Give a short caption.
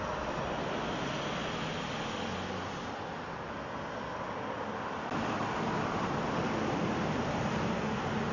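Road traffic: cars driving past on a multi-lane road, a steady wash of tyre and engine noise that swells as vehicles go by, with abrupt jumps in level.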